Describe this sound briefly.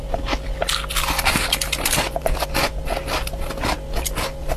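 Close crunching and chewing of crushed ice, bite after bite in dense, crackly crunches.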